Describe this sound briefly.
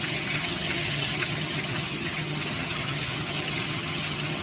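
Whole tilapia frying in hot oil in a wok, a steady sizzling hiss.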